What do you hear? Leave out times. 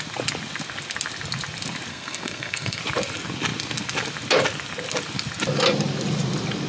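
Clinks, taps and short scrapes of a wooden spoon against an aluminium mess tin and other camp cookware as cooked rice is scooped out.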